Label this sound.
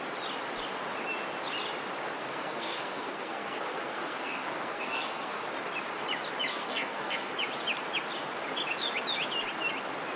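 stream and birds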